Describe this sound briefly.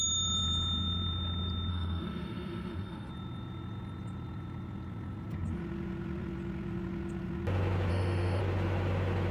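Narrowboat's diesel engine running with a steady low hum at cruising speed, its level shifting a few times.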